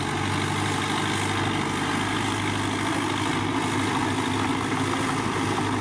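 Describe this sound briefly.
Diesel engines of crawler bulldozers, a Caterpillar among them, running steadily at work alongside a tipping dump truck.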